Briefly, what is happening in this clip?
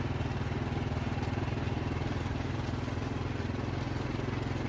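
Yamaha TerraPro ATV engine running steadily while the quad is ridden along a dirt track, heard from the rider's seat.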